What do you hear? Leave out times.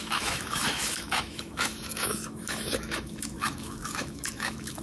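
A person chewing food close to the microphone.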